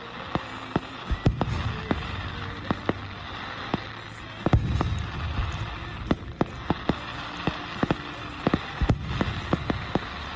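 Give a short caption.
Aerial fireworks display: a steady run of sharp cracks and crackling.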